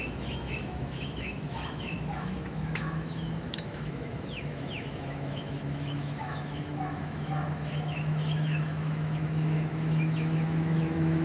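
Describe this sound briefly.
Birds chirping in short, repeated calls.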